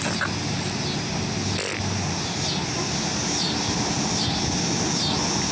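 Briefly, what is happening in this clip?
Backyard ambience.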